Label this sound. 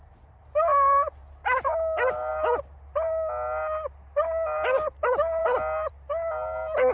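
dog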